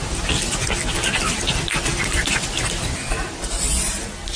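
A cat licking close to the microphone: faint, scattered small clicks and rubbing, the sharpest click about two seconds in.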